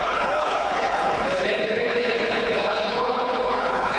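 Crowd of spectators in a large hall shouting and cheering together, many voices overlapping, in reaction to a judo throw that has just scored ippon.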